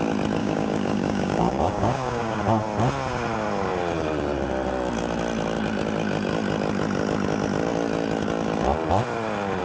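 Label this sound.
chainsaw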